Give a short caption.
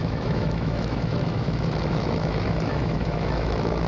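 Military transport helicopter's rotors and turbine engines in a steady, loud drone while hovering low, heard close by.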